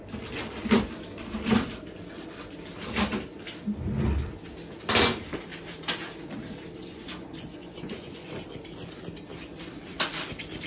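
Scattered light clicks and a few soft knocks of handling around a cat on an exam table, a handful of them sharper, with no steady sound underneath.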